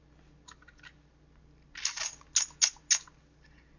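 Computer mouse clicking: a few faint clicks about a second in, then a quick cluster of sharper clicks around two to three seconds in.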